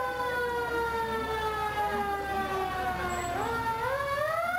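A vehicle siren wailing: its pitch slides slowly down through the first few seconds, then climbs again near the end.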